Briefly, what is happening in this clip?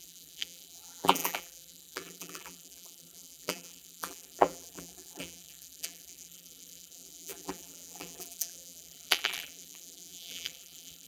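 Screwdriver working small screws out of an aluminium amplifier heatsink: irregular metallic clicks, scrapes and taps, with a few louder knocks as screws and parts are set down on the workbench. A faint steady high whine runs underneath.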